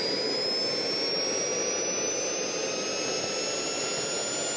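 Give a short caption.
JetCat P-180NX model jet turbine spooling up: a high whine that climbs steadily in pitch for almost half a minute.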